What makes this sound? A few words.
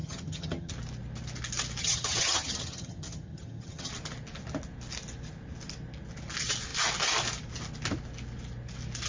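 foil wrapper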